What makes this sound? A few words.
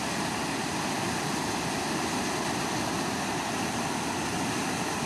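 river rapids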